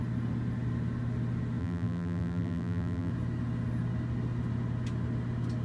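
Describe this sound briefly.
A steady hum with a fainter, higher steady whine over it, unchanging throughout.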